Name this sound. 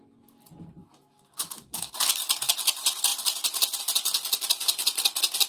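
rune stones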